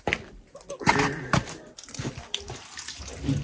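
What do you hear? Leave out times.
Corn and millet porridge bubbling and plopping in a large aluminium pot, in short irregular wet pops, with a few sharper knocks.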